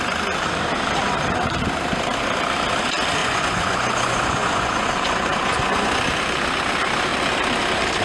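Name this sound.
street noise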